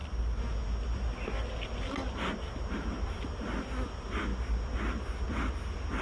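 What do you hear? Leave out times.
Honeybees buzzing around an open hive.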